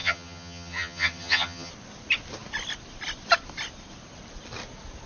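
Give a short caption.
A hen gives about a dozen short, sharp squawks in quick succession, distress calls as a puppy seizes it by the head.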